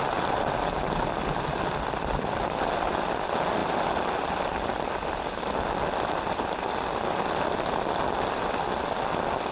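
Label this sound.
rain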